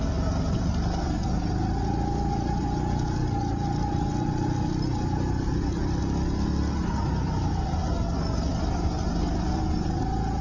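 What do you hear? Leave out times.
Rental go-kart engine running hard, heard onboard with a steady loud rush of noise. Its note drops and climbs back up several times as the engine speed falls and picks up again.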